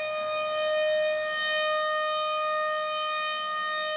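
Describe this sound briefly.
American Signal RM-130 rotating outdoor warning siren sounding a steady alert tone at one unchanging pitch for a tornado-siren test, swelling and fading slowly as its horn turns toward and away.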